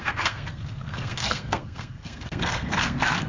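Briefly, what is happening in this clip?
A hand trowel scraping and tapping on wet concrete.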